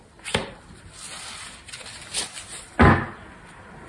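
Tarot cards drawn from a spread deck and laid down on a cloth-covered table: a light tap, faint rustling, then two firm thumps of cards and hand on the table near the end.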